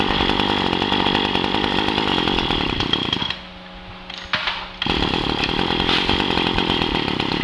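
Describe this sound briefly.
Small Maruyama 20 cc two-stroke brush-cutter engine revved to high speed.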